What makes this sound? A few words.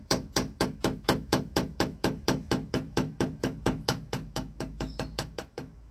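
mallet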